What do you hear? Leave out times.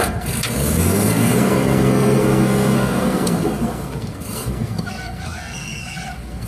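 Motor vehicle engines rumbling steadily in a work yard.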